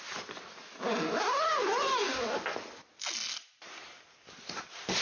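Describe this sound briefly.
A gig-bag zip and a roll of paper masking tape being handled: two drawn-out squealing pulls that wobble in pitch.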